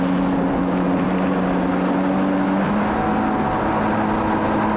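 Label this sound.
jet ski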